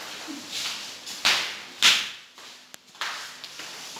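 About four sudden swishes and knocks that fade quickly, the loudest about two seconds in, from students moving about a classroom and handling books and folders.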